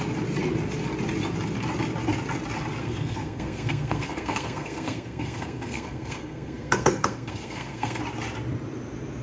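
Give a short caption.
A metal spoon clinking and scraping against a stainless steel bowl while stirring a liquid soy sauce and vinegar marinade.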